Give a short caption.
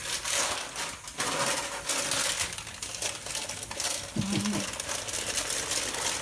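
Paper wrapping being handled and unfolded, rustling and crinkling in irregular bursts.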